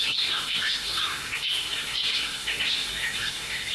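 Rainforest birds calling: a dense run of short chirps and whistles, several a second, some sliding down in pitch.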